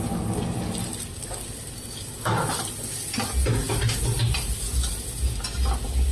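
Diced carrots frying in hot oil in a metal pan, with a steady sizzle. From a couple of seconds in, a steel spoon stirs them, knocking and scraping against the pan many times.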